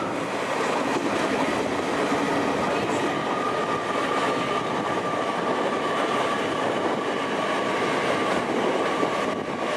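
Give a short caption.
LNER Azuma high-speed electric multiple unit running slowly past, its wheels rumbling over the track with a steady whine that slowly falls in pitch.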